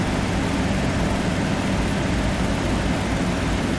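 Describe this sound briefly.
A steady mechanical drone with a low hum, unchanging in level.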